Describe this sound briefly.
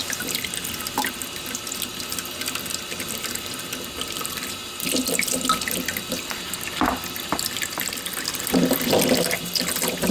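A thin stream of tap water running into a stainless steel sink while fresh chicken eggs are rubbed clean by hand under it. Frequent small clicks and splashes come through as the eggs are handled.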